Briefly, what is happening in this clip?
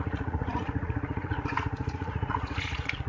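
Hands squelching and splashing in shallow muddy water as the mud is groped for fish: many small irregular splashes and clicks, over a faint steady mechanical hum.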